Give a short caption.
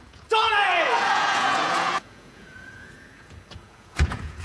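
Table tennis rallies: a celluloid-type ball clicking back and forth off bats and table in quick runs.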